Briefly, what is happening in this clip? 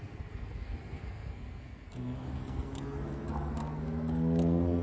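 Road traffic at a junction.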